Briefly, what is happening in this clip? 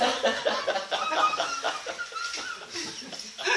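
A man laughing heartily.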